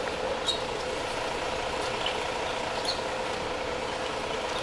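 Steady idling drone of a large diesel coach's engine, with a few brief high clicks scattered through it.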